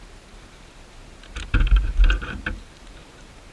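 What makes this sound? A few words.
knocks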